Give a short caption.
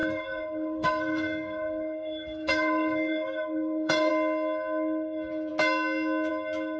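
A single church bell tolling.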